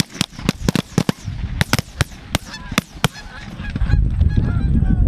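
Rapid volley of many shotgun blasts, several a second and overlapping, from a group of goose hunters firing on a flock of Canada geese, with the geese honking between shots. The shooting stops about three seconds in, leaving a low rumble and a few faint honks.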